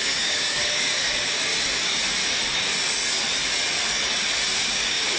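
Rear-loading compression garbage truck running its compactor, with the engine and hydraulic system making a steady, loud rushing noise.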